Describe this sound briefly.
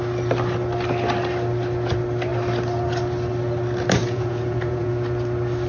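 Scissors snipping through a cardboard shipping box and its packing tape, with the box rustled by hand: scattered sharp clicks, three louder than the rest, over a steady low hum.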